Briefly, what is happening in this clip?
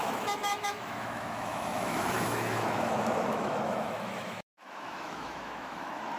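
Road traffic passing close, swelling and fading with each heavy truck.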